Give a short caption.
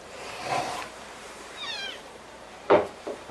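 Young kitten mewing: three high cries that fall in pitch.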